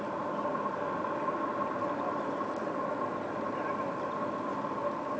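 Outboard motor on a small boat running steadily on the river, an even drone with no change in pitch.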